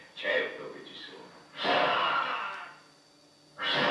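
Soundtrack of a projected film trailer heard through the room's speakers: a man's voice, then two loud, noisy bursts about a second long each, the second as the title comes up.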